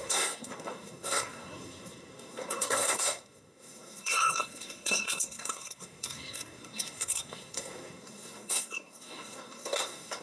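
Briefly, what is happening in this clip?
Steel parts clinking and knocking together as they are handled: locking pliers against a welded steel frame, and a metal tray being set into the frame. The result is an irregular string of sharp clanks, some ringing briefly.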